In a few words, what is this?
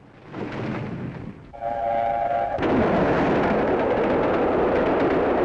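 steam train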